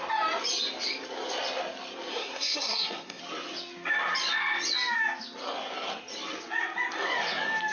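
Chickens clucking, with a rooster crowing, in a series of separate calls over a faint steady hum.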